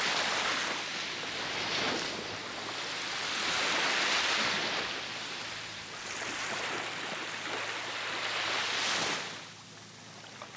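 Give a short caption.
Small waves breaking and washing up a sandy beach.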